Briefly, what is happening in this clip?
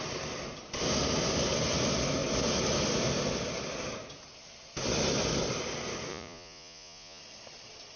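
Hot-air balloon's propane burner firing in four long blasts, each starting and stopping abruptly with short gaps between.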